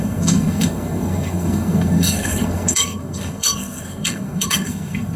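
Spoons scraping and clinking against soup bowls as two people eat soup, with four or five sharp clinks in the second half.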